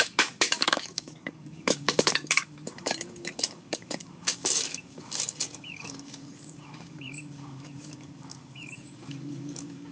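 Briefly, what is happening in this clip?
Machete blade chopping into green bamboo.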